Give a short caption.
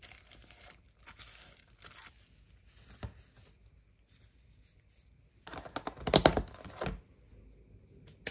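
A plastic food-prep glove crinkling and rustling as hands toss seasoned food in a stainless steel bowl and scrape it into a glass container.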